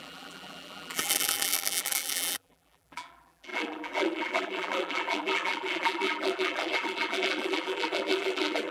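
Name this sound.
welder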